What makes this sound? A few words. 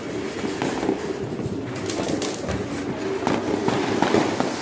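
fountain firework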